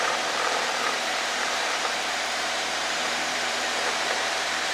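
Cessna's engine and propeller running steadily at full power during the takeoff roll, heard inside the cockpit.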